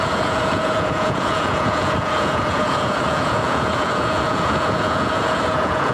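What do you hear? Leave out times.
Sur-Ron X electric dirt bike's motor whining while riding.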